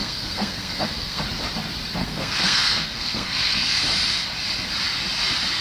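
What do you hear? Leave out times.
Steam hissing from BR Standard Class 4 tank locomotive 80105 as it pulls its train away, over the rumble of the coaches rolling past.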